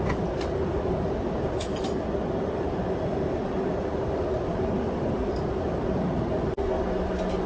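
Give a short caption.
Steel spanners clinking against a diesel fuel injector and its test bench as the injector is taken apart, several short sharp clinks scattered through, over a steady machinery hum.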